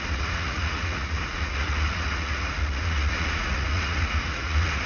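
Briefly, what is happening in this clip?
Steady road and wind noise of a vehicle cruising at highway speed: a deep, constant rumble under an even hiss.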